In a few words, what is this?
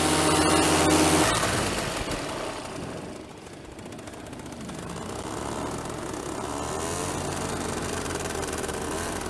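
paramotor engine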